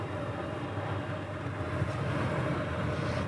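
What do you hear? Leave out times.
Car moving slowly, heard from inside the cabin: a steady low engine and road rumble.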